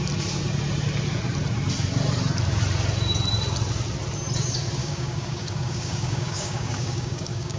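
Steady low rumble of a running engine, even in level throughout, with a brief high thin whistle about three seconds in.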